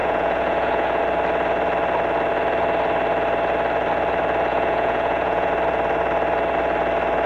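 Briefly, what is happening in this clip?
Film projector running: a steady mechanical whirr with a constant hum that holds the same pitch and level throughout.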